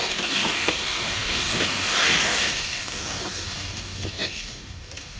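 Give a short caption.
Traxxas TRX-4 RC truck driving over a dirt trail.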